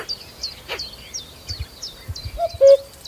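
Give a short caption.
Small cage birds, finches and canaries, chirping and twittering faintly in high, short notes.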